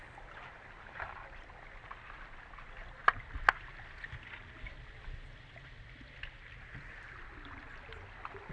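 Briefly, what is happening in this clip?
Underwater sound of a pool during an underwater hockey game: a steady hiss with sharp clicks and knocks of sticks and the puck against the tiled pool bottom.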